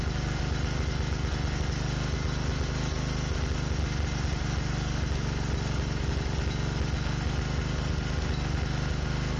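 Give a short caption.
Makita G 3500R generator's four-stroke engine running loud and close, unevenly.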